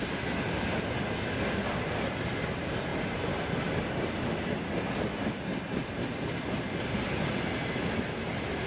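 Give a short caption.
Railway tank wagons of a freight train rolling past close by at speed: a steady loud rumble with wheels clattering over the rail joints and a faint high steady tone.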